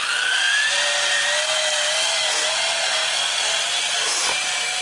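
Black & Decker lithium-ion cordless drill running steadily, its motor whine rising as it spins up at the start, while it backs screws out of a plywood shipping crate.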